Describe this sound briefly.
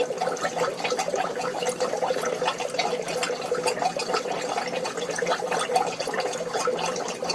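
Air-driven aquarium sponge filter bubbling: a steady gurgle of air bubbles rising through the water.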